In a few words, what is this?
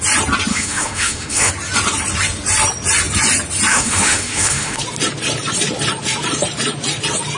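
hand milking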